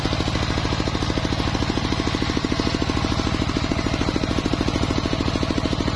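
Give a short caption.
Homemade engine-driven circular sawmill running steadily with its blade spinning.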